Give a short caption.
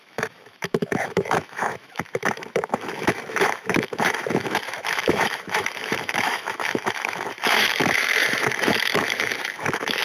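Model 625 HD P hand dredge's steel nozzle suctioning river gravel under water.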